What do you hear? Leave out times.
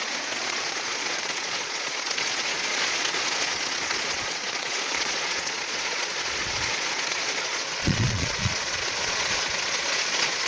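Steady rain falling on a water-filled ditch and a ploughed field: an even, continuous hiss of drops.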